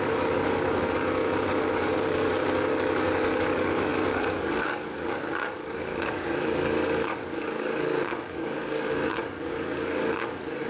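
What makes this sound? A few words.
motorcycle engine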